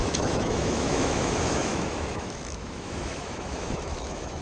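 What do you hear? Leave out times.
Ocean surf washing and breaking on the beach, with wind buffeting the microphone.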